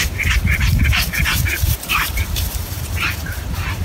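A pug panting and whimpering in quick short breaths, several a second at first, then sparser, over a low rumble on the microphone.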